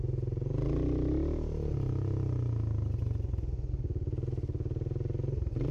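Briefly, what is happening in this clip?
Motorcycle engine running as the bike is ridden along a rough dirt track, its pitch rising and falling with the throttle and dipping briefly several times.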